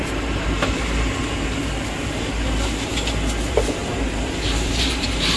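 Sheets of wrapping paper rustling briefly as they are handled on a shop counter, about four and a half seconds in, with a few light clicks, over a steady low rumble.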